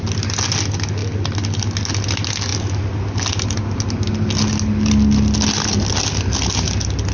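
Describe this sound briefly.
Plastic packaging crinkling and rustling in irregular bursts as a hand handles bagged squishy toys on a wire rack, over a steady low hum.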